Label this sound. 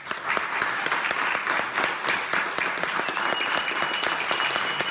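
audience applause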